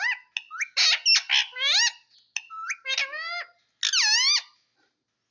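Indian ringneck parakeet calling: a quick run of short, high, squeaky calls that glide sharply up and down in pitch, stopping about four and a half seconds in.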